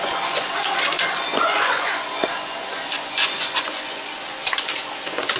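Small clicks and knocks of hands working on electrical wiring at a mounted fitting: wires and a plastic box being handled, with scattered sharp clicks and a quick run of them near the end.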